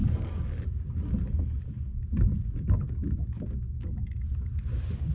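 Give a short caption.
A steady low rumble of wind and water around a small boat, with a few sharp knocks and clicks from a plastic fish grip and a caught horse mackerel being handled on the deck.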